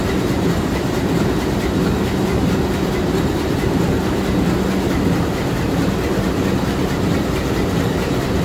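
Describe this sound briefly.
Sulzer 6RTA62 six-cylinder two-stroke slow-speed marine diesel main engine running at full speed, heard up close in the engine room: a loud, steady mechanical din with a low hum.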